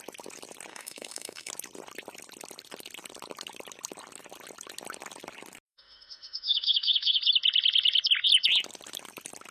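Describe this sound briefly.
High chirping calls come in bursts.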